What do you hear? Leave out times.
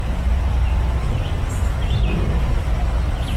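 Small birds chirping now and then in short high calls over a steady low rumble of outdoor air.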